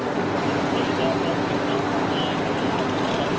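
Steady drone of fire-truck diesel engines running at the fire scene.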